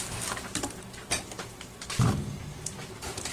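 A single heavy thud about two seconds in as a Homelite XL12 chainsaw is set down on a hard floor. Scattered light clicks and rustles of handling and packing material come before and after it.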